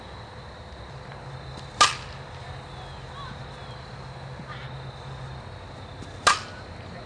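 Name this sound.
softball bat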